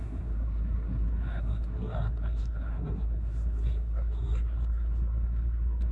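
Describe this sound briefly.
Steady low rumble of a car's engine and tyres on asphalt, heard from inside the cabin while driving.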